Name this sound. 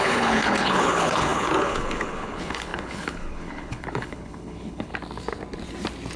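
vacuum cleaner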